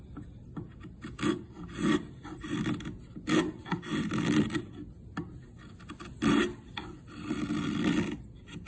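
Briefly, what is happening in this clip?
Steel bench chisel pushed by hand, paring shavings off the corner of a hardwood cabinet face frame.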